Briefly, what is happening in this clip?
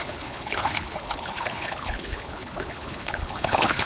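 Water splashing and sloshing as dogs swim and wade through a lake.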